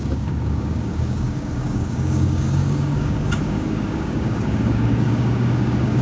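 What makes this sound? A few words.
car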